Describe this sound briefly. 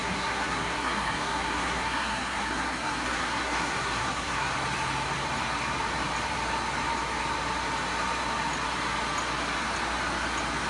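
Bottling-line machinery running steadily: a rotary filling and capping machine and a slat conveyor carrying glass bottles.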